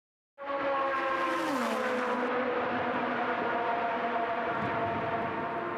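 Indy Lights open-wheel race car engine running at speed on track, starting about half a second in and holding a steady high note, with one note dropping in pitch about one and a half seconds in.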